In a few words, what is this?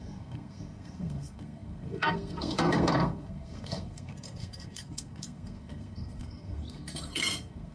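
spatula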